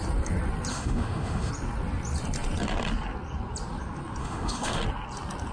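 Bicycle ride heard from a bike-mounted action camera: a fluctuating low rumble of wind and tyre noise on the mic, with faint high bird chirps. Two brief hissing bursts come about two and a half and four and a half seconds in.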